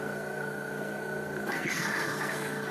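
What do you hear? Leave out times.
Vacuum pump of a homemade vacuum wine bottle filler humming steadily while a bottle fills.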